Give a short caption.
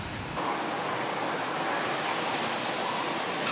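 Steady machinery noise of a car-body assembly hall where industrial robot arms are working.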